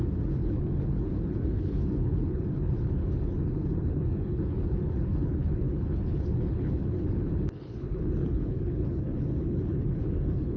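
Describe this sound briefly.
Steady, loud low rumble of engine and airflow noise inside the cabin of an Airbus A320-214 with CFM56 turbofans, in flight on the descent.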